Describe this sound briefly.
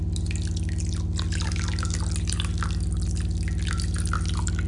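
Plastic spoon stirring wet glue slime full of foam beads in a glass bowl.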